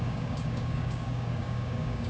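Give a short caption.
Steady low mechanical hum with a faint steady whine above it, unchanging throughout.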